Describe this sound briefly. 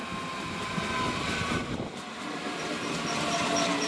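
Red S-Bahn electric multiple unit approaching and passing close by at speed.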